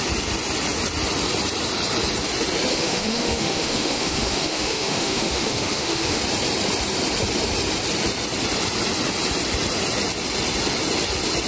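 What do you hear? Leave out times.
Steady, even rushing of water from a waterfall, a loud constant noise with no breaks.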